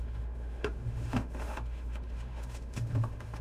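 Hands handling a trading-card box and foil packs: a few short rubbing and rustling sounds, over a steady low hum.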